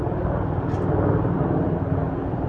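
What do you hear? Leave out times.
Two helicopters flying overhead: a rapid rotor beat with a steady engine drone above it, growing gradually louder.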